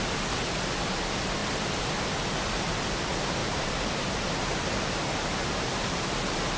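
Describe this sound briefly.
Jacob Fork creek cascading over boulders in small waterfalls: a steady, unbroken rush of water.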